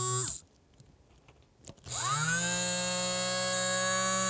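Small Johnson DC motor from an electric screwdriver, run bare on a 6-volt supply: a steady whine that stops about half a second in. It starts again about two seconds in, rising quickly in pitch as it spins up, runs steadily and stops near the end. It sounds great, showing that the motor is sound and that corrosion was all that stopped the screwdriver working.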